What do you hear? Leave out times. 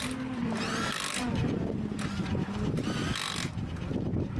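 A power tool on the rally car's front wheel runs in about five short bursts.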